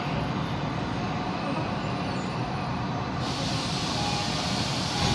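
Tokyo Metro Ginza Line 1000-series subway car's low running rumble as the train rolls slowly to a stop. About three and a half seconds in, a steady hiss of air starts suddenly.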